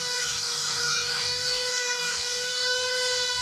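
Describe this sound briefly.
Corded rotary tool working as the spindle of a home-made milling machine, running with a steady high whine. Its pitch dips briefly a couple of times, and a lower hum comes and goes underneath.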